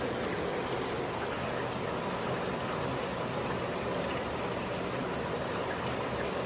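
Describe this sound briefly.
Steady rush of a shallow stream flowing over rocks.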